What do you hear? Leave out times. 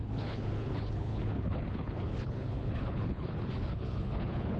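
Suzuki GS150 motorcycle's single-cylinder engine running steadily at road speed, under heavy wind rush on the microphone.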